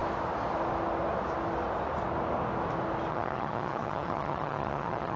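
Steady rush of motorway traffic passing below, tyres and engines blending into one continuous noise.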